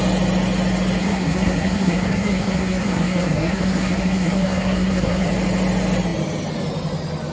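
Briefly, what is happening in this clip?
Watercart's engine and water pump running steadily while the water cannon sprays a jet, a strong low drone under a broad rushing hiss.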